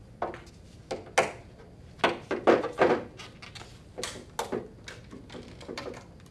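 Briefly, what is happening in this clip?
Handling noise from an old refrigerant solenoid coil being slid off a heat pump's reversing valve and drawn out with its wires by gloved hands: a string of light clicks, knocks and rustles.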